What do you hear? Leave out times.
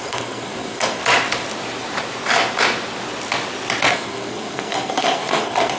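Irregular plastic clicks and clatter from an Acer Aspire One D250 netbook being taken apart with a small screwdriver: screws worked out, a plastic cover prised off and the case handled on a table.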